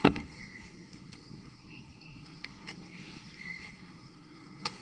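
Outdoor creek ambience: a steady high-pitched insect drone with a few short bird chirps, opening with a single loud thump just after the start and a couple of faint clicks later on.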